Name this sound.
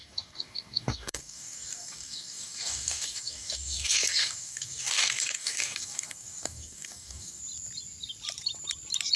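rustling leaves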